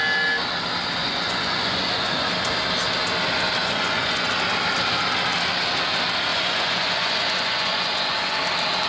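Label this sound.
model train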